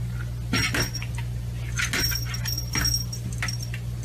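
Small bell on a cat's collar jingling in short rattles, with a high ringing note in the middle, as the cat bats at a door on its hind legs. A few light taps of paws on the door come with it.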